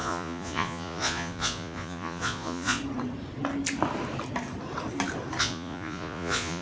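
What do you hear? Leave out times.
Close-miked eating of instant noodles: wet chewing with lip and mouth clicks, and chopsticks clicking on the tray.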